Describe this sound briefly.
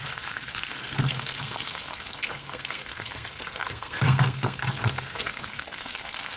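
Beaten egg sizzling and crackling in hot oil in a nonstick frying pan over medium heat, a steady hiss with fine pops throughout.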